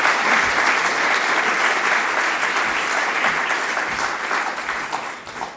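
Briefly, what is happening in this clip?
Audience applauding.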